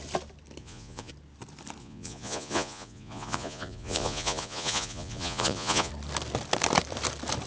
Soundscapes > Nature
Walking on Dry Crunchy Forest Floor (Bedgebury Forest)
📍 Bedgebury Pinetum & Forest, England 14.05.2025 11.39am Recorded using a pair of DPA 4060s on Zoom F6